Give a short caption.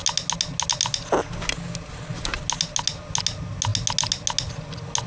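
Typing on a computer keyboard in short runs of quick keystrokes, with single clicks in between, over a low steady hum.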